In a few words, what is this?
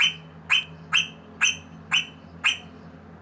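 rosella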